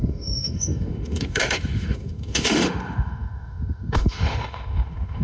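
A 28-gauge CZ Teal over-and-under shotgun fires a single sharp shot about three and a half seconds in, followed by a short echo. Two shorter noises come before it, and wind buffets the microphone throughout.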